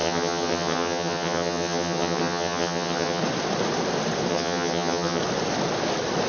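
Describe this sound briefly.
River water rushing and churning white over rocks at the bank: a steady, unbroken rush.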